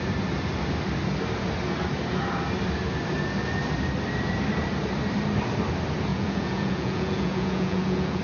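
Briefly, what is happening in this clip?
Inside a Siemens S700 light-rail car running on its track: a steady rumble with faint whining tones that slide in pitch.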